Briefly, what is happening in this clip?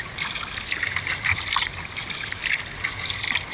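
Kayak paddling: the paddle blades dip and splash, and water drips and patters near the bow in an uneven series of small splashes.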